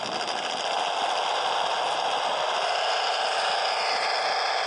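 PRC QX-4 1/18-scale RC rock crawler driving over rocks: its built-in engine-sound module plays a simulated truck engine over the whine of the electric motor and gears. The sound gets louder about a second in.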